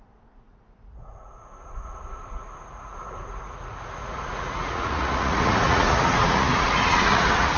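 MTR Express X74 electric train approaching through the station. Two steady high tones come in about a second in, then the rolling noise grows steadily louder and is at its loudest from about five seconds in.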